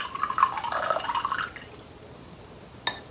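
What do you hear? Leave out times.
Liquid poured from a ceramic mug into a ceramic chalice.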